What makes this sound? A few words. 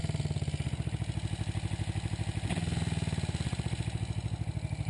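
motorcycle engine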